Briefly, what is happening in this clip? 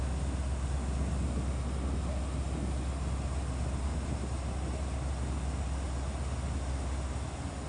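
Steady low drone of a high-speed catamaran ferry's diesel engines running, with waterjets churning water at the stern.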